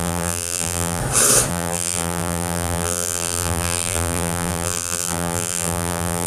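A person taking short, noisy breaths through the mouth, about nine in an irregular series, with a single small click near the end. The breaths are a reaction to the burn of spicy sriracha cashews.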